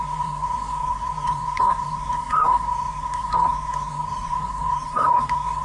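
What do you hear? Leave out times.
Jopix GS-60 CB radio beeping at its key presses: five short beeps, two of them a quick falling two-note pair, over a steady test tone, the signal generator's modulation heard through the radio's speaker.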